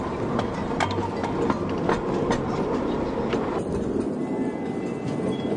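Ride-on miniature train driven by a small diesel engine, rolling steadily along its track, with the wheels clicking over the rails every half second or so.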